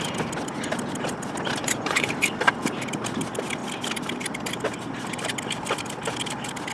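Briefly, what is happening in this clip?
Utility knife cutting and trimming a rubber Trim-A-Slab expansion-joint strip: scattered small clicks and scrapes as the blade works the rubber.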